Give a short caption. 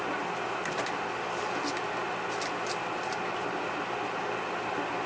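Steady mechanical room hum, like a fan or air conditioning, with a few faint clicks and rustles from handling the brush and parchment paper.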